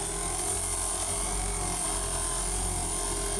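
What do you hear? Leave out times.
ProElite electric car polisher with a cloth bonnet running steadily, a continuous motor hum while it spreads wax on the car's paint.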